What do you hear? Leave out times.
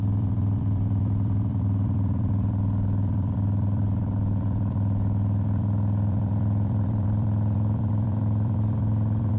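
2001 Harley-Davidson Road King's Twin Cam 88 V-twin running steadily under way.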